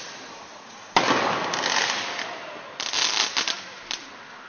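Fireworks: a sharp bang about a second in that echoes away slowly, then bursts of crackling pops about two and three seconds in, and a last small pop near four seconds.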